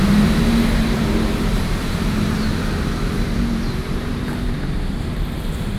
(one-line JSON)
{"title": "Sec., Keelung Rd., Da’an Dist., Taipei City - Traffic Sound", "date": "2015-07-17 08:31:00", "description": "Traffic Sound, Walking in the street, Working hours, A lot of cars and locomotives", "latitude": "25.02", "longitude": "121.55", "altitude": "15", "timezone": "Asia/Taipei"}